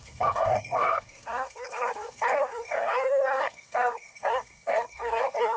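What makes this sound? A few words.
beagle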